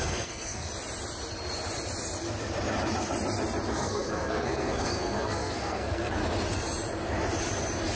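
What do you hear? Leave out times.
Freight cars rolling past at speed: a steady rumble of steel wheels on rail, with uneven clicks over the rail joints and a thin, high wheel squeal.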